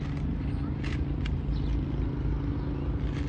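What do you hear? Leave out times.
A steady low mechanical hum, like a running engine, with a few faint ticks over it.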